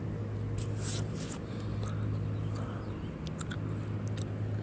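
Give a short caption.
A steady low mechanical hum, with light clicks and rustles of a phone being handled.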